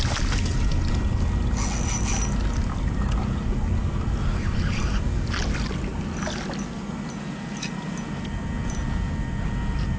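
Wind rumbling on the microphone and water lapping around a fishing kayak, easing off for a couple of seconds around the middle, with a few short sharp splashes from the hooked fish at the surface.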